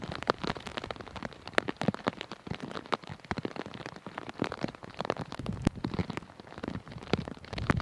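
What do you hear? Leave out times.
Steady rain, with many sharp, irregular taps of raindrops striking a rain cover close to the microphone.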